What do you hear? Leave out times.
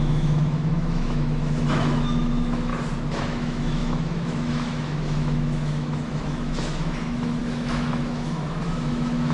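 Grocery store ambience: a steady low mechanical hum with scattered light knocks and clicks.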